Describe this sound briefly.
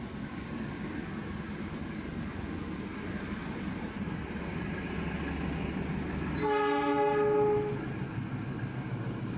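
A diesel locomotive's air horn sounds four blasts, each a chord of several tones.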